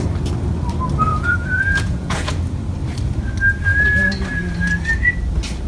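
A person whistling. There are two notes: the first climbs in small steps about half a second in, and a higher one is held for about two seconds and lifts slightly at its end. A low rumble and a few light knocks sit underneath.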